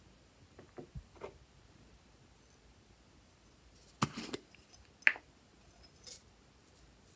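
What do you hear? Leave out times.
A handful of separate light clicks and knocks from a glass jar and a plastic ice-cube tray being handled.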